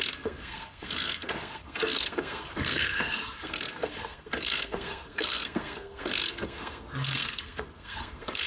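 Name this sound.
ratchet wrench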